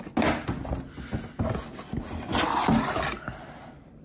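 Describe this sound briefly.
Cardboard toy packaging being handled on a table.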